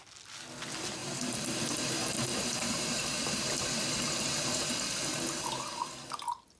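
Tap running a steady stream of water into a plastic bottle, then, near the end, water glugging in quick pulses as it is poured from the bottle's neck into a glass jar.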